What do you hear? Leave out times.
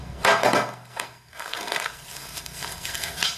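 Toy plastic-paste bond balloons being popped one by one, each giving a sharp, loud snap, about six in all. Between the pops the torn plastic film crinkles and rustles as it is handled.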